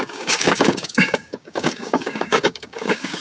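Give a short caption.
A set of keys jangling and scraping as they are used to pry and cut open a cardboard-and-plastic action figure package. The packaging gives irregular crinkles, clicks and cracks.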